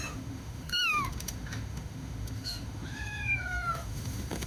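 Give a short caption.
Very young Bengal kittens meowing again and again while being picked up and handled: short, high-pitched calls that fall in pitch.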